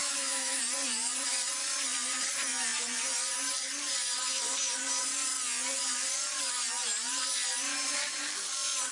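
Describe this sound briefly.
Angle grinder fitted with a sanding disc, running as it sands wooden boards: a steady motor whine whose pitch wavers as the disc is pressed and moved over the wood.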